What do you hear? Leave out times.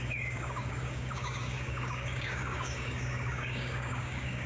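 Scattered short bird chirps over a steady, high-pitched insect drone and a low, steady hum.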